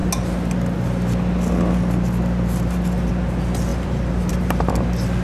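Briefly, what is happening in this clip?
Scattered small clicks and knocks of hands working plastic connectors, clips and hoses in a car's engine bay, over a steady low hum.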